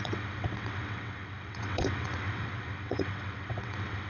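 Scattered clicks of a computer keyboard and mouse, with a sharp one about two seconds in and a quick pair a little after three, over a faint steady hum.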